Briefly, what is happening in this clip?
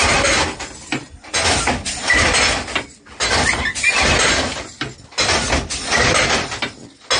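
Jacquard silk handloom being worked.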